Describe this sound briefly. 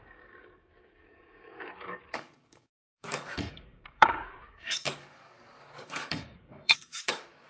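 Fingerboard tricks on a tabletop: many sharp clacks of the board popping and landing. Between them comes the hiss of its bearing wheels rolling and its chrome trucks scraping along a tile ledge.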